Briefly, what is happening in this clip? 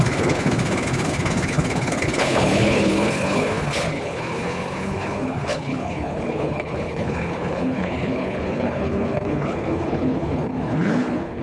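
1997 Ford Mustang SVT Cobra's 4.6-litre DOHC V8 on a drag run.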